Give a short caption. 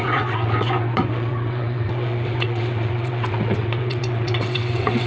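A wooden spatula scrapes and taps on a metal wok with hot oil, over a steady low hum.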